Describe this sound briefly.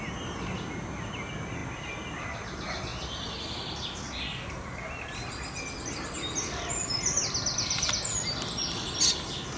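Common starlings calling.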